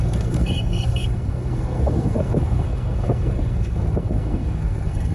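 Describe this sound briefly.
Steady engine drone and rough road rumble from inside a car driving over a dirt steppe track with the window open, with people's voices calling out briefly a few times.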